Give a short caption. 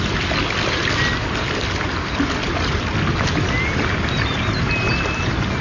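Steady rush of water and wind around a small sailing boat under way. Several faint, short chirps sound over it, some rising in pitch.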